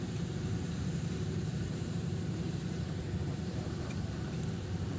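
Steady engine and road noise heard from inside a moving vehicle, mostly a low rumble that holds even throughout.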